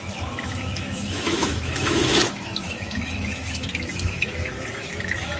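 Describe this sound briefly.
Used engine oil draining from the car's oil pan into a plastic drain pan, trickling and dripping with many small scattered ticks.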